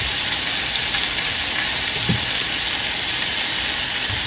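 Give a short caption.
Floured chicken breast shallow-frying in oil and butter in a skillet.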